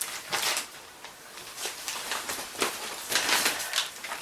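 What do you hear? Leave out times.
Plastic shopping bag and packaging rustling as items are handled and pulled out: a string of short, uneven crinkling rustles.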